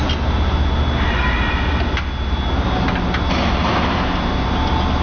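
Alignment studs being unscrewed by hand from an assembled bolt-together torque converter and set on a steel table: a few light metal clicks and scrapes over a steady low hum.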